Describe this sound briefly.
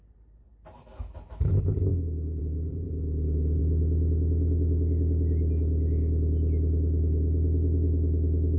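Ford Escort GTi estate's engine cold-started after sitting unused for a month, heard at the exhaust tailpipe.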